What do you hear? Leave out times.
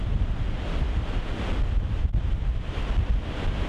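Storm waves breaking over a rock ledge, the surf rushing and swelling louder several times. Heavy wind buffets the microphone with a low rumble.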